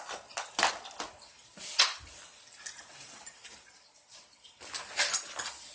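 Scattered clicks, taps and light rattles of small plastic and metal RC car parts being handled and worked on, with a short cluster of clicks about five seconds in.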